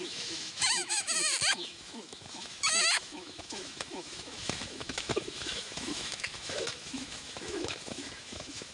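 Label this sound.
animal call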